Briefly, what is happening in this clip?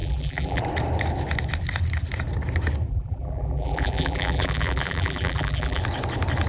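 A craft stir stick scraping and ticking around the inside of a small plastic cup, mixing blue pigment into epoxy resin.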